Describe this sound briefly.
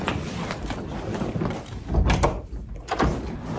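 A door being pulled shut.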